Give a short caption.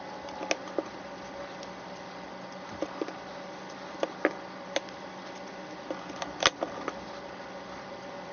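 Spoon clinking and scraping against a ceramic bowl as feijoa flesh is scooped out of the halved fruit, in scattered sharp taps.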